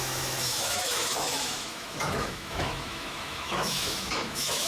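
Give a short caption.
Haas VF2SS CNC vertical mill spot drilling with a half-inch carbide spot drill under flood coolant: a steady hiss of coolant spray over a low machine hum.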